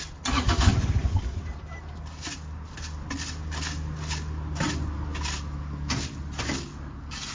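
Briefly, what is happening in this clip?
Diesel engine starting.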